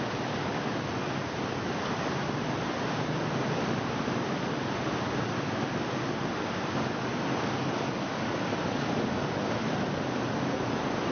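Muddy, fast-flowing river water rushing steadily, an even unbroken rush with no breaks.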